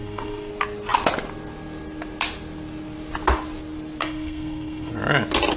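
Hard plastic clicks and snaps as the robot vacuum's dust bin is handled and fitted back into its bay and the lid is closed. Single sharp clicks come about a second apart, and a short burst of rattling clicks comes near the end.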